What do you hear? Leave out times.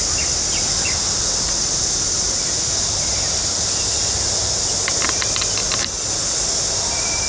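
Steady, high-pitched chorus of insects.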